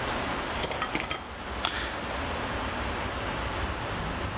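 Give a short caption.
Papers and small hardware being handled.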